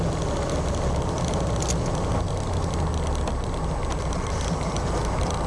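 Chevy 283 small-block V8 in an S10 pickup running under way, heard from inside the cab as a loud, steady low drone. The engine is running with its fuel pump screen clogged.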